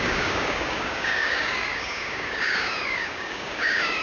Berck - Plage
Ambiance estivale